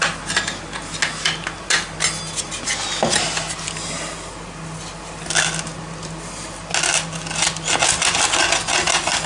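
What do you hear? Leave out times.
Moesta pizza wheel rolling and pressing through a baked pizza crust on a wooden board, making crackly, scraping cutting strokes in two long runs. A few sharp clicks come before the cutting starts.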